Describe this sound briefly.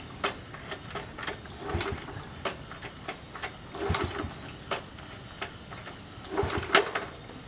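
Footsteps and small knocks of someone moving through a room and handling things.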